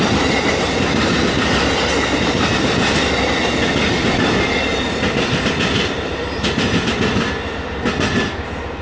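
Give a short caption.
Amtrak Northeast Regional passenger train passing close by behind a GE Genesis diesel locomotive.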